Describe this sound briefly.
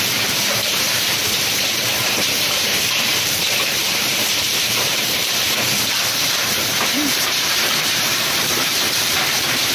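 Heavy rain mixed with hail pelting down onto a concrete yard, a dense steady hiss.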